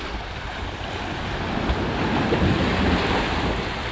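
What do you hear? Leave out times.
Sea waves washing in over shoreline rocks.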